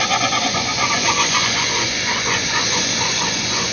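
Cold milk being poured into a hot, bubbling butter-and-flour roux, hissing and sizzling steadily as a whisk stirs it in.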